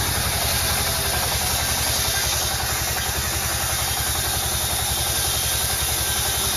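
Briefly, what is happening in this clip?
Sawmill band saw running steadily while sawing a large timber log: a loud, constant machine drone with a fast low throb.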